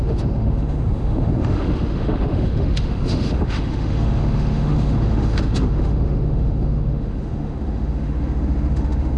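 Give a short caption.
Fishing boat's engine running steadily, a low even drone.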